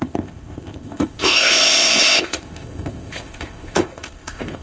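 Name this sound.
cordless drill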